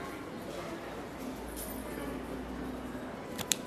tottenham hale
train station.
changing from stansted express to the london tube.
recorded july 18, 2008.